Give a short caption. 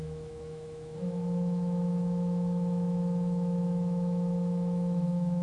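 Organ holding soft, steady sustained notes.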